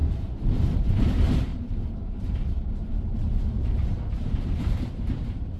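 Self-driving city bus moving, heard from inside the cabin: a steady rumble of road and running noise, swelling for a moment about half a second in.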